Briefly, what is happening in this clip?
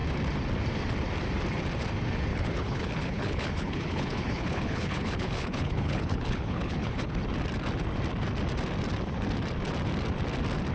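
Express passenger train running at speed, heard from on board: a steady rush of wind and running noise.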